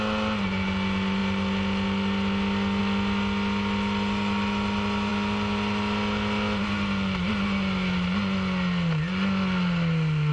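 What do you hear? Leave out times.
Formula 2000 open-wheel race car's engine heard from on board at racing speed: the note climbs and holds high with a couple of sudden steps in pitch at the gear changes.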